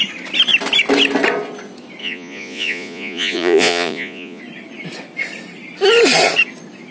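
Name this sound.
chicks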